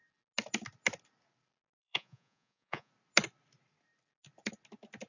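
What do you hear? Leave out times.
Computer keyboard keystrokes: a few separate key presses spaced out.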